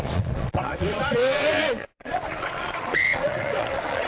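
Rugby penalty kick: a sharp thud of boot on ball right at the start, then players' voices shouting, and a short whistle blast about three seconds in.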